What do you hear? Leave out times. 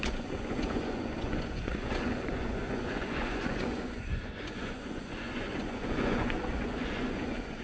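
Intense M16 downhill mountain bike running over a dirt trail: steady tyre rumble with clattering over roots and rocks.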